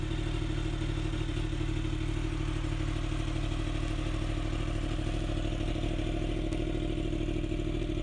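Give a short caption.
2015 Yamaha R1's crossplane-crank inline-four idling steadily through a Graves aftermarket exhaust.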